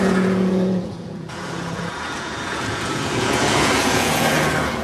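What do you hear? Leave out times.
Classic rally cars driven hard past at speed, one after another. Their engines rev up through the gears, the pitch climbing and falling back at each shift.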